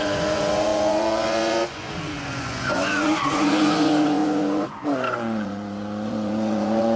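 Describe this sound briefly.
Rally cars being driven hard on a hillclimb. The engines rev up through the gears again and again, with tyre squeal from sliding tyres.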